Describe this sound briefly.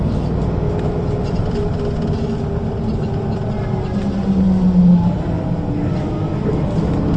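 Mercedes-Benz O 530 G Citaro G articulated bus running under way, its engine and ZF gearbox humming.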